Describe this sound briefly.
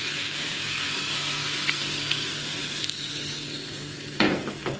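Thin pancake batter sizzling as it is poured onto a hot, oiled crepe pan: a steady hiss that eases off a little.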